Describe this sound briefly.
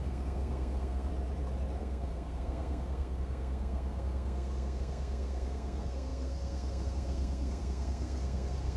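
Passenger ferry's diesel engines running steadily under way, heard on board as a deep, unbroken drone with a steady hum above it.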